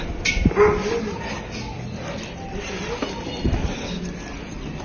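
A small dog's few faint short whines over quiet street sound, with a few soft footstep thumps on the concrete sidewalk.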